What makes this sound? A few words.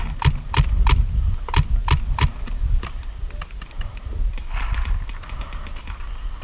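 paintball marker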